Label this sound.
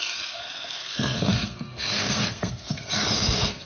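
RC car motor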